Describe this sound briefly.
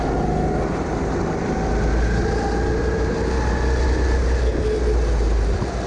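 Kart engine running flat out on track. Its pitch climbs along the straights and drops back into the corners, over steady noise.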